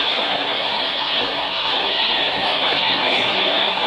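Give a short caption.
Coaches of an express passenger train passing at speed alongside a station platform.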